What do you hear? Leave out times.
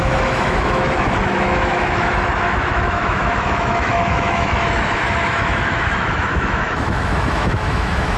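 Highway traffic noise heard from a moving vehicle alongside semi trucks: a steady rush of tyres, wind and big-rig engines.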